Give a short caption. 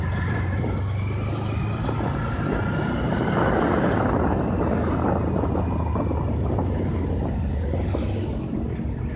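A vehicle driving along a street: a steady low engine hum under road noise.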